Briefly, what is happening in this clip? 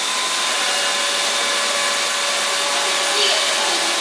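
Steady hiss of steam escaping around the pistons of the River Don Engine, a 1905 Davy Brothers three-cylinder reversing steam engine, as it stands with steam up just before it starts to turn, with a few faint whistling tones over it.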